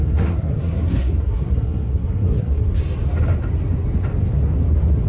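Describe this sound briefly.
Mercedes-Benz OH 1521 bus under way.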